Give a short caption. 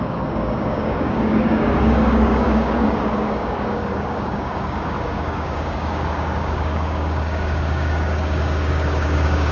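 Volvo FH truck's diesel engine running as it drives past.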